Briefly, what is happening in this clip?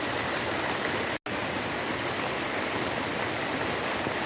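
Steady tropical rain falling on garden plants, with running water.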